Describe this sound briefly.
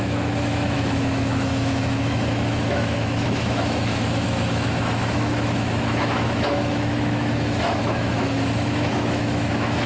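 John Deere 450D excavator's diesel engine running steadily under hydraulic load, its pitch wavering a little as the grapple boom swings and lifts, with scattered knocks and clatter of demolition debris.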